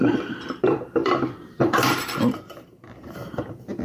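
A stainless steel insulated tumbler being handled with its plastic lid and slip-on handle: several short knocks and clicks, with one sharp metallic clink about two seconds in that rings briefly.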